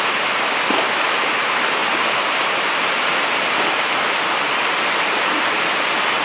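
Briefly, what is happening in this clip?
River water running steadily over rocks and shallows.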